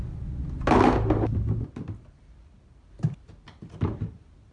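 Bundles of yarn being handled and dropped into a cardboard box: a rustling thump about a second in, then a few soft knocks as the plastic storage bins are handled.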